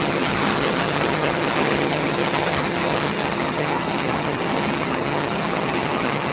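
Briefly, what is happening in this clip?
Fast, high water of the Terek river rushing over rocks and a weir: a steady, loud rush of turbulent water.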